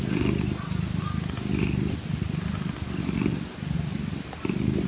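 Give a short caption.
Domestic cat purring softly.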